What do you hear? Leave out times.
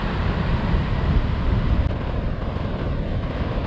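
Gulf surf breaking and washing up a sandy beach, with strong wind buffeting the microphone; the sound shifts abruptly a few times.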